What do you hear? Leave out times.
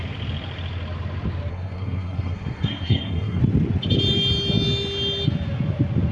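Street traffic from a queue of vehicles with engines idling, a steady low rumble.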